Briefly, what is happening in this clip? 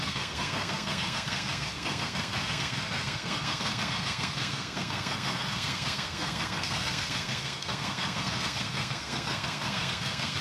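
Loaded coal hopper cars of a freight train rolling past, their steel wheels on the rails making a steady running noise with faint repeated clicks.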